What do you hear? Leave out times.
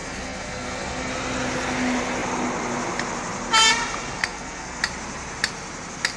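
Road traffic passing close by, two vehicles swelling up and fading away, over a steady running truck engine.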